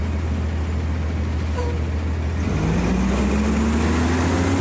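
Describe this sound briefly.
2016 Autocar garbage truck with an Amrep front-loader body idling with a steady low hum.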